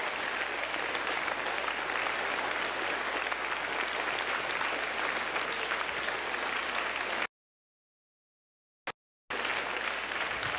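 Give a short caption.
An audience applauding steadily.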